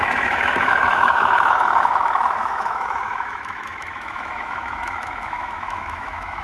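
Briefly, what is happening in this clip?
OO gauge model trains running on the layout: a steady mechanical running noise.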